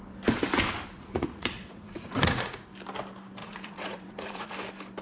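Rummaging through a container of loose small hardware such as washers and screws: irregular clicks, clinks and rattles, loudest about half a second in and again about two and a half seconds in.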